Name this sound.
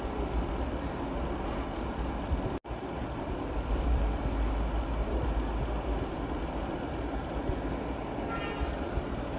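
background noise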